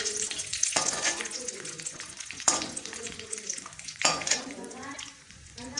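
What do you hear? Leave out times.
Cashews and almonds sizzling in hot ghee in a metal kadhai while a metal spatula stirs and scrapes them, with a few sharper scrapes against the pan.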